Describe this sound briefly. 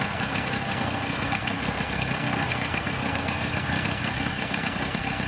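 Nissan 8 hp two-stroke longshaft outboard motor running steadily, its lower unit in water.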